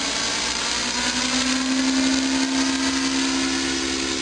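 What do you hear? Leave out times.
Paramotor engine and propeller buzzing as it flies low overhead.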